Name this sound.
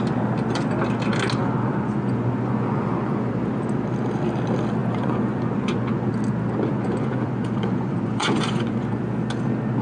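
backup alarm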